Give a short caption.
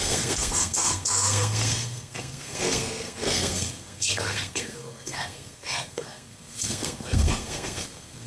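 Whispering and breathing with hissy bursts, over short, irregular scuffs and rustles of a boy dancing on carpet.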